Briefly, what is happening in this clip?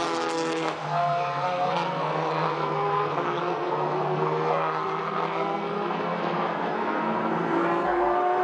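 Several touring race cars' engines accelerating through a corner and passing one after another, their overlapping notes rising and falling in pitch as they rev up and shift through the gears.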